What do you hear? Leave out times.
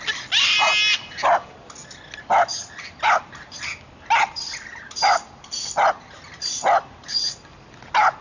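Parrots squawking: a rapid run of short, harsh calls, with a few longer rasping screeches among them.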